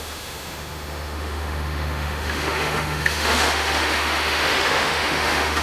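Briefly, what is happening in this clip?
Small sea waves breaking and washing up a sandy beach.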